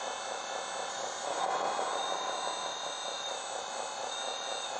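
1/14 scale RC hydraulic tracked loader working: the electric hydraulic pump whines as the bucket is lowered, its tone shifting a few times, over the steady simulated diesel engine sound from the loader's sound module.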